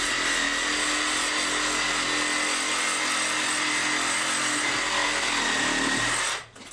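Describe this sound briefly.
Cordless reciprocating saw cutting down through a hanging sheep carcass to split it in half.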